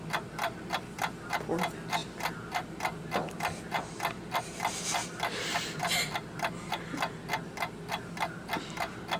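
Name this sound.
ticking clock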